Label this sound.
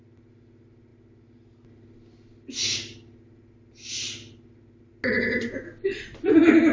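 shushing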